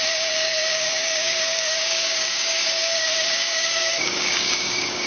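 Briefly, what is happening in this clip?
Air-fed spray gun hissing steadily as it sprays resin and fiberglass, the first coat of glass, into a fiberglass boat hull mold.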